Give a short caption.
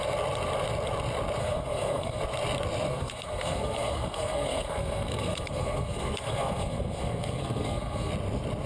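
Wind rushing over a bike-mounted action camera's microphone, mixed with tyre and road noise from a road bike riding at speed.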